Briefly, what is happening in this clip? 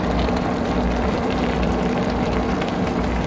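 A pot of spicy bulgogi mushroom hot pot (jeongol) simmering on a tabletop cooktop: a steady bubbling hiss with a faint, even low hum.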